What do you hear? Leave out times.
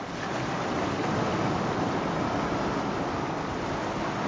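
Sea surf washing over shoreline rocks and boulders, a steady rushing wash.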